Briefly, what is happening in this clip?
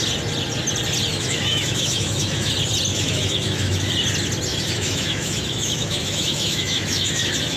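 A chorus of many small birds chirping continuously, dense overlapping tweets, over a steady low hum.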